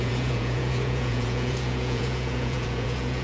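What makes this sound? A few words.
engine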